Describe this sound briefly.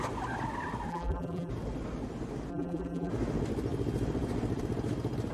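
Several vehicles arriving together.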